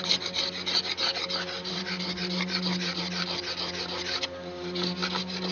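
Hand paint scraper rasping old antifouling paint off a fibreglass boat hull in rapid repeated strokes. The thick, patchy antifoul is being scraped back to an even surface before sanding. A steady low hum runs underneath.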